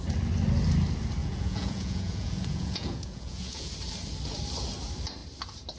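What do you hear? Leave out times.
Chow mein noodles sizzling as they are stir-fried in a wok over a gas burner, a metal ladle scraping and clanking against the wok at irregular moments.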